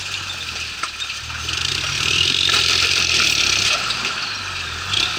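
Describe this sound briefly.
Lifted Toyota pickup trucks' engines working at low speed over a rock field, the revs rising and falling in uneven surges, with rocks crunching and scraping under the tyres.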